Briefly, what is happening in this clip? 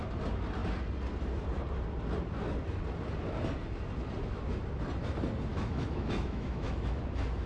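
A train rolling past on the rails: a loud, steady rumble of wheels on track, with rapid clicking of the wheels running over the rail joints.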